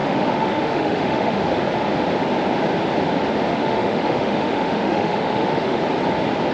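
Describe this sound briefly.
The Mastallone river's water rushing steadily, an even, unbroken noise with no changes.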